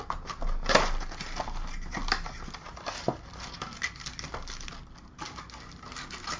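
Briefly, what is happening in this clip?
Plastic wrapping and foil card packs crinkling and rustling as hands unwrap and open a hockey card box and pull out the packs, with irregular sharp clicks and taps.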